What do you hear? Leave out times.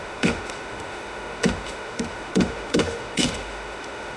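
Batoning firewood.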